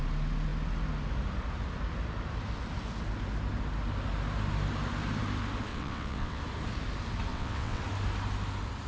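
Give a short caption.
Street traffic.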